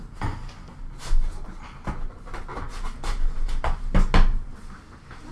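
Trading cards and card packaging being handled and set down on a counter: a series of light knocks, clicks and rustles, with no steady rhythm.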